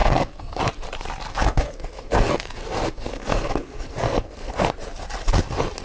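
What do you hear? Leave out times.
Soft crushed ice being bitten and chewed in big bites close to a clip-on microphone: a dense, continuous run of quick crunches.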